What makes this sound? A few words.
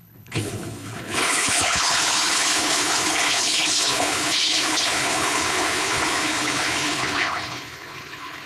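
toilet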